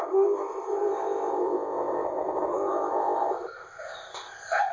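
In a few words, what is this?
siren and dog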